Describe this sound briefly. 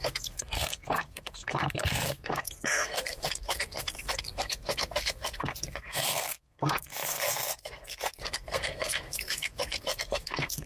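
Close-miked mouth sounds of eating raw fish slices and spicy fish stew: dense wet clicks, crunches and chewing, with sips of broth from a spoon. Three brief silences break it.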